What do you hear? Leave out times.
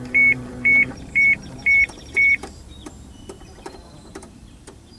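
A few knocks as the camera is set down on the dashboard.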